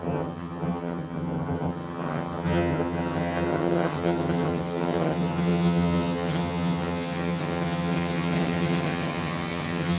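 Thunderstorm sound: rolling thunder over a steady wash of rain, with a sudden loud crack of thunder about three seconds in.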